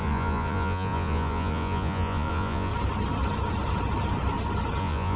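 Diamond wire saw (Dazzini S800EG) running steadily as it cuts marble, a continuous machine hum with a steady whine. A faint high beep, like a vehicle's reversing alarm, sounds on and off a couple of times.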